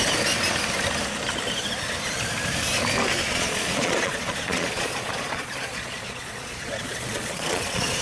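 R/C monster trucks racing on dirt, their electric motors and gears whining up and down as they accelerate, with a few knocks as the trucks hit and land off wooden ramps, two close together about four seconds in.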